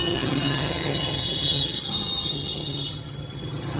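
Street traffic and road rumble heard from a moving scooter, with a long, shrill, high-pitched whine over it that rises slightly and then cuts off suddenly about two and a half seconds in.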